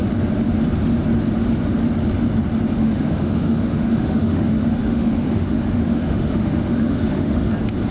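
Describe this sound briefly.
Steady cabin noise inside an Airbus A380-800 descending on approach: an even rush of airflow and engines, with a steady low hum running under it.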